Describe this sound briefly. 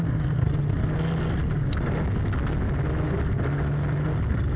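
Autocross race car's engine heard from inside the cabin, its pitch climbing and dropping again and again as it is driven hard, over gravel and tyre noise.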